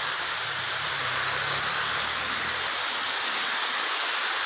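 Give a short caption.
Heavy rain falling steadily on a wet road, a continuous hiss.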